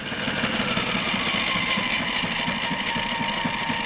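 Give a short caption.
Sewing machine stitching a seam in the sail-cover fabric.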